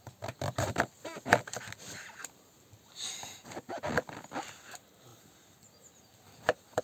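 Folding knife cutting through a firm porcini mushroom and knocking on a wooden cutting board: irregular clusters of short knocks, then two sharp taps close together near the end.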